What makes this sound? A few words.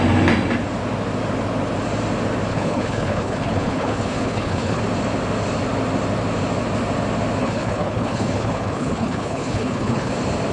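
diesel train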